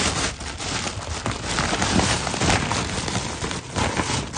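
Thin plastic carrier bag crinkling and rustling in uneven bursts as hands open it and grip the plastic-wrapped sack of rice inside.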